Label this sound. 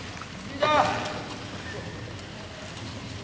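referee whistle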